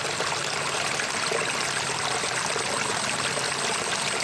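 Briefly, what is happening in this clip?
Water trickling and running steadily in a small ditch between rice fields.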